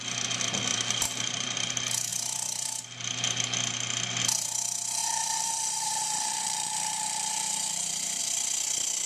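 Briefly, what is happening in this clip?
Wood lathe running with a steel scraper hollowing the inside of a spinning walnut burl cup.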